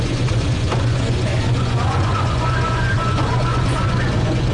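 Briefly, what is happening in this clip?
Outdoor street background: a steady low rumble throughout, with faint voices of people in the background.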